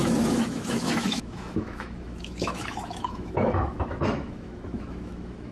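A wooden stick scraping and clicking in a steel pitcher of melted candle wax, then melted wax poured from the steel pot into a glass jar, with two sharp knocks a little over three seconds in and just before five.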